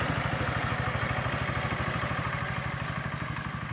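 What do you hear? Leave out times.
Single-cylinder diesel engine of a Kentavr MB 1010DE-6 walk-behind tractor running steadily under load while it pulls a rake attachment along the potato rows.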